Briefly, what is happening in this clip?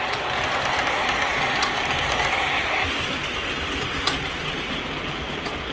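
Model railway train of passenger coaches rolling along the track: a steady rolling noise of small wheels on the rails with scattered clicks.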